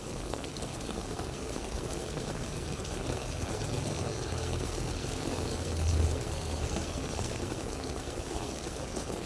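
Thick sauce with chicken wings simmering and bubbling in a pan, a steady quiet bubbling with a brief low bump about six seconds in.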